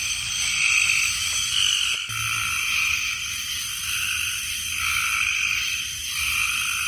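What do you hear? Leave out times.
Summer-night frog chorus.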